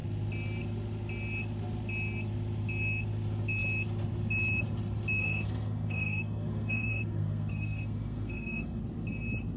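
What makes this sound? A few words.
excavator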